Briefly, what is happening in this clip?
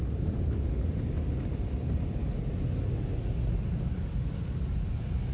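PDQ SurfLine automatic car wash machinery running over the car, heard from inside the cabin as a loud, steady low rumble and rush.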